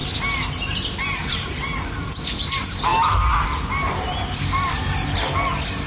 amb - outdoor rooster birds
ambiance, ambience, ambient, background-sound, birds, farm, field-recording, forest, galiza, nature, rooster, soundscape